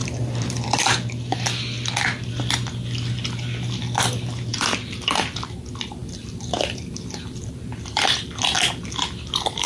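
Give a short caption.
A dog chewing and crunching a chicken foot, with irregular sharp crunches of the small bones and gnawing between them.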